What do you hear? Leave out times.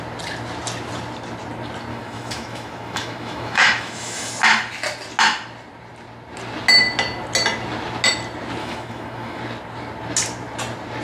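Metal spoon scraping and clinking against an aluminium-foil tray of rice and chicken. There are scattered sharp clinks.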